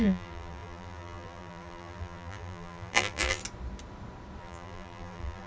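A brief falling vocal sound right at the start, then a quick cluster of five or six light clicks about two and a half seconds in, from handling a jumbo eye pencil while swatching it.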